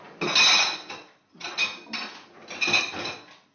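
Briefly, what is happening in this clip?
Dishes and cutlery clinking and clattering as they are handled in a dishwasher's lower rack: several irregular clatters.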